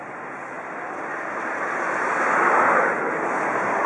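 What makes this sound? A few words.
car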